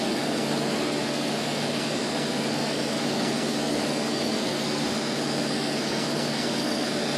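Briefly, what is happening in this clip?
Mooney 201's four-cylinder Lycoming engine and propeller running steadily at cruise power (55%), heard from inside the cabin with a constant rush of air noise.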